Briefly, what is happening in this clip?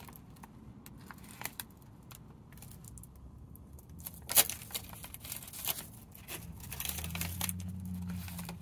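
A crinkly plastic nori package being snipped open with scissors and handled, with the crisp dried nori sheets pulled out of it. It is a run of crackling and crinkling, with many sharp clicks and a few short pauses.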